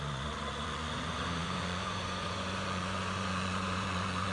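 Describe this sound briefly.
Kubota M6040SU tractor's four-cylinder diesel engine running steadily under load while ploughing a flooded rice paddy, growing louder as the tractor comes closer.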